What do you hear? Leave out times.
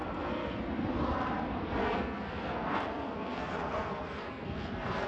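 Lockheed Martin F-22 Raptor's twin afterburning turbofans running at high power as the fighter passes low and manoeuvres. The jet noise is loud and continuous, with a whooshing tone that sweeps down and up as the aircraft passes.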